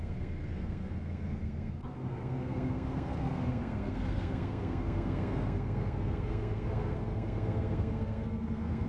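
Scania K320UA diesel engine of an articulated city bus, heard from inside the passenger cabin, running under load and getting louder about two seconds in as the bus gathers speed; its note dips once a few seconds in.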